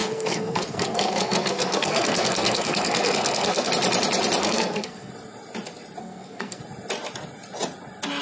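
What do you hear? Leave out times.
Brother V3 embroidery machine stitching out a design: a rapid, even clatter of needle strokes over a motor hum that shifts pitch as the hoop moves.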